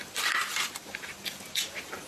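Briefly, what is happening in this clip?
Close-miked bites, chewing and wet mouth sounds of someone eating a soft cream-filled snow-skin mochi (xuemeiniang).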